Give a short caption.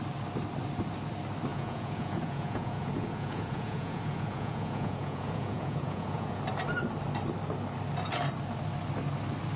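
Vegetable-processing machinery running: a steady electric-motor hum under an even hiss, with a few sharp clicks or knocks.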